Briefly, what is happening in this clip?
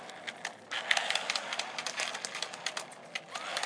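Irregular light clicks and scuffs over a steady outdoor hiss.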